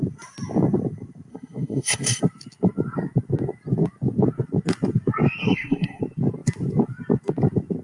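Close handling noise from a hand rubbing and tapping at a webcam and microphone: irregular scraping, rustling and sharp clicks. A brief high squeak comes a little past halfway.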